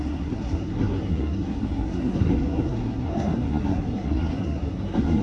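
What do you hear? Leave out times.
Electric commuter train running along the track, heard from the front cab: a steady low rumble of wheels on rail.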